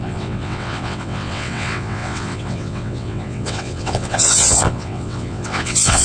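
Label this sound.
bullfrog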